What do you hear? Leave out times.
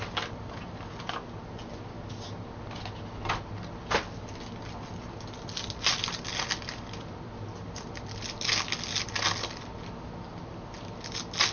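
Panini Optic basketball card packs being torn open one after another, the foil wrappers crinkling.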